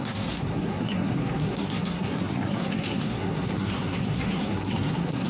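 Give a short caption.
Water trickling and pouring, with many small irregular splashes and ticks over a steady low hum.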